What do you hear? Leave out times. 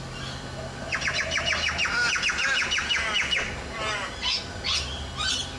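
Birds chirping.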